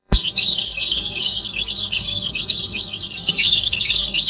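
Birds chirping in a quick, continuous run of short rising-and-falling notes, several a second. The sound cuts in suddenly with a click after a moment of silence.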